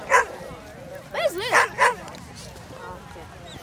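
Dog barking: two sharp barks, then a quick run of about four more about a second later.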